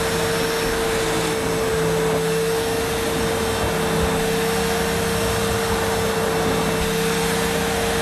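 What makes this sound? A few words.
vacuum cleaner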